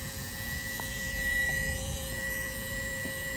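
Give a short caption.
Vacuum running steadily with an even high whine, its narrow hose down a spark plug tube sucking out loosened debris.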